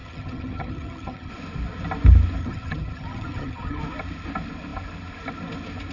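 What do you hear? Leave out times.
Sailing yacht under way: a steady rumble of wind buffeting the microphone and water rushing past the bow.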